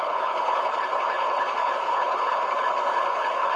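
Sound from a Hattons Class 66 model locomotive: its LokSound 5 decoder plays a Class 66 diesel idling steadily through a small 27x27x13 mm megabass speaker, with little deep bass.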